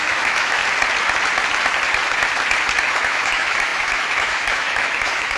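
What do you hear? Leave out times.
Audience applauding steadily.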